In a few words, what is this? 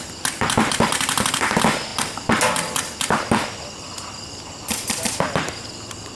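paintball gun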